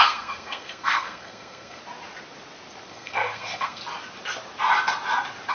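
Two dogs, one a German Shepherd, playing and nuzzling on a couch, with intermittent dog sounds: a short, louder one right at the start, then softer ones about three and four and a half seconds in.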